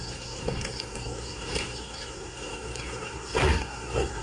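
Insects chirping in a steady, high, even rhythm, about three pulses a second, over a faint background, with a single sharp knock about three and a half seconds in.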